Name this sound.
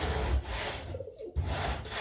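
pigeon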